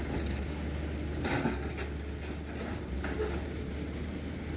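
Tractor engine running steadily, with brief clatters about one and a half and three seconds in.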